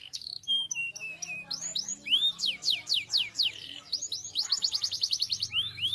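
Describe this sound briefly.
Domestic canary singing: long runs of fast trills, each a rapid string of repeated high notes, switching from one trill to the next with short breaks.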